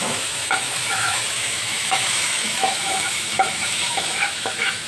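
Chicken pieces sizzling steadily in a little oil in a non-stick frying pan, stirred with a metal utensil. The utensil scrapes and clicks sharply against the pan about five times, some clicks ringing briefly.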